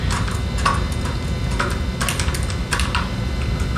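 Irregular light clicks and ticks, about a dozen, of a small screwdriver and screws being turned through a Sherline lathe's steel motor bracket into the motor standoffs, over a faint low hum.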